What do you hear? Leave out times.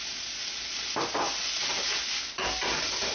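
Fried rice sizzling steadily in a wok over a gas flame.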